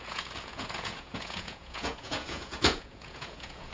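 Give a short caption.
Christmas gift-wrap paper crinkling, rustling and tearing as dogs pull and chew at it, an irregular crackle with a couple of sharp clicks.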